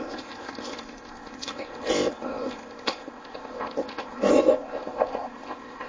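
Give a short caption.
Close-up eating sounds: wet chewing and biting into braised pork belly and thick noodles, with a scatter of small sharp clicks and several louder wet smacks.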